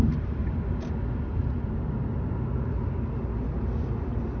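Steady low rumble of road and engine noise heard inside a moving car's cabin, with a small click about a second in.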